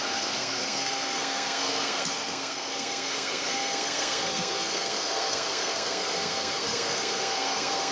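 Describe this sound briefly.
Vacuum cleaner running steadily with a steady whine, its hose and floor tool being worked over a tile floor.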